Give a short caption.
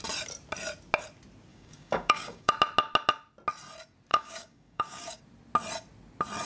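A knife blade scraping chopped chocolate off a wooden cutting board into a saucepan, with irregular scrapes and the clicks of pieces dropping into the pot.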